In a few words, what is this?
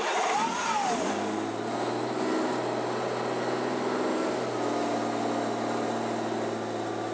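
motorcycle engine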